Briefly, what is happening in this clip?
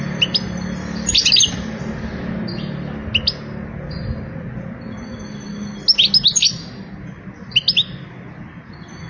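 Wild-caught European goldfinch singing in short bursts of high twittering and chirping notes.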